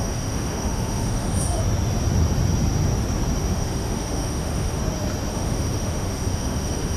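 Steady, high-pitched buzz of insects, with one short, very high bird chirp about one and a half seconds in.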